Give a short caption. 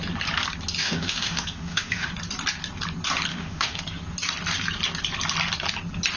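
Green mussel shells clattering against each other and the wok as a metal spatula stirs them: many irregular sharp clicks and scrapes, over a low steady hum.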